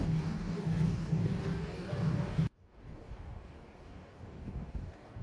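Heavy rain pouring down, with wind rumbling on the microphone. About two and a half seconds in it cuts off abruptly, leaving a much quieter wet background.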